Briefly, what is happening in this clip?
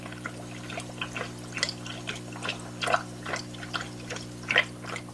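Air bubbler lift tube of an aquarium hang-on breeder box gurgling.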